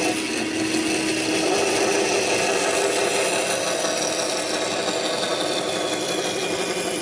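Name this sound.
band saw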